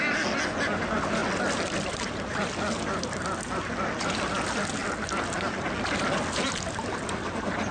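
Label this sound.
duck flock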